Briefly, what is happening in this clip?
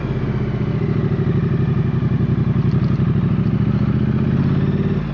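Triumph Street Twin's 900cc parallel-twin engine running while riding.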